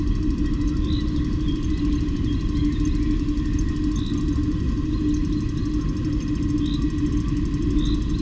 small gulf, mariborski otok, river drava - glass bowls